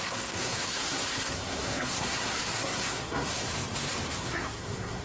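Steady scratchy rubbing with a few faint clicks as a transmission drain bolt is threaded back in by hand.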